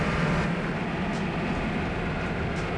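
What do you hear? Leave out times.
Humvee military ambulance's diesel engine, drivetrain and tyres heard from inside the cab while driving at about 30 mph: a loud, steady drone with a low hum. It is loud enough that you would guess 90 miles an hour by the sound, like a paper mill.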